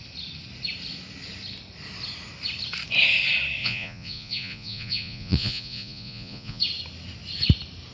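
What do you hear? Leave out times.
Small birds chirping faintly, over and over.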